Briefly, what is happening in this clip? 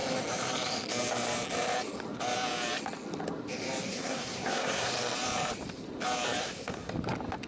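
Electric fillet knife buzzing in several short bursts as its reciprocating blades cut through crappie.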